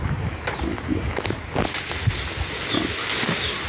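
Stiff japicanga stems clicking and cracking as they are bent and woven into a basket: a few sharp cracks, the loudest just under two seconds in, over a faint low background.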